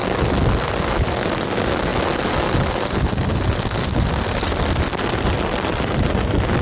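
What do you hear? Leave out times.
Rain falling on a rain-soaked camera microphone: a steady hiss full of crackling drops over a low rumble, dulled by the wet mic.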